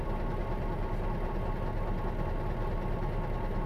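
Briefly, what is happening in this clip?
Diesel engine of a 2002 Mitsubishi Fuso Aero Bus coach (KL-MS86MP), heard from inside the bus. It runs at a steady, unchanging pitch over a constant low rumble.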